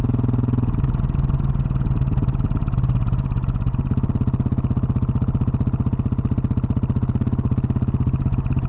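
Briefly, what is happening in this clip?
2021 Husqvarna 701 Supermoto's single-cylinder engine with a Wings aftermarket exhaust, running while the bike is ridden on a dirt road. The engine note shifts several times as the throttle is opened and closed.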